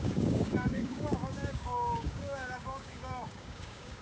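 Small outboard motor running on a dinghy lashed alongside a wooden yawl, towing it through the water: an uneven low rumble, strongest in the first second.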